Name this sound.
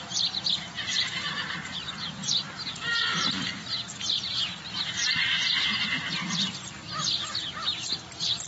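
horse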